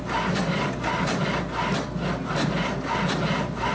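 HP Smart Tank 520 inkjet printer printing a copy: the print carriage shuttles back and forth in a steady repeating rhythm of a few strokes a second as the page feeds out.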